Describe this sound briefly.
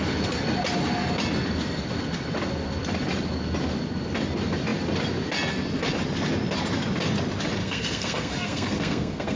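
Freight cars (covered hoppers and tank cars) rolling past close by, their wheels clicking over the rail joints in a steady rhythm.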